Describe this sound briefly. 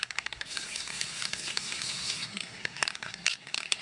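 Aerosol can of gloss spray paint spraying.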